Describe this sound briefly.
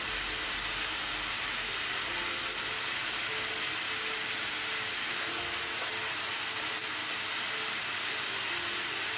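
Tomato and spice masala sizzling steadily in oil in a pan as it is fried down.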